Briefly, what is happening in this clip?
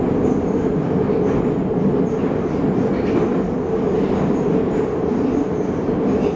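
Inside an 81-717.5 metro car running at speed through a tunnel: a steady, loud rumble from the wheels and running gear, with scattered clicks of the wheels passing over rail joints.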